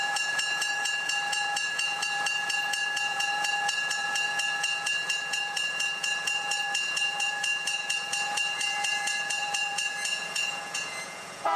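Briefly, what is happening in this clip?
Budd Rail Diesel Cars rolling past close by on curved track, the steel wheels giving a steady high-pitched squeal against the rail over fast, even clicking.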